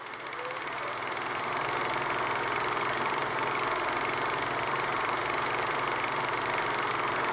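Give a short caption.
Film projector running: a steady, rapid mechanical clatter with hiss.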